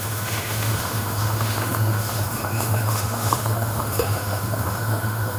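Chicken stock boiling in a pot, bubbling with many small ticks and pops, as soaked rice is tipped in from a glass bowl; a steady low hum runs underneath.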